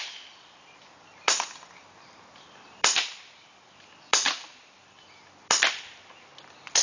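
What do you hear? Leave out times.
Crosman C11 CO2-powered airsoft pistol fired semi-automatically, one shot at a time.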